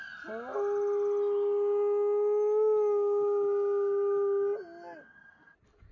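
Dog howling: one long, steady howl of about four seconds that swoops up at the start and slides down at the end.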